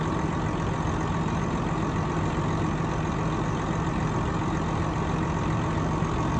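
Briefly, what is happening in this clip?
2004 Detroit Diesel Series 60 14.0-litre inline-six turbodiesel idling steadily, with a steady whine over the engine note.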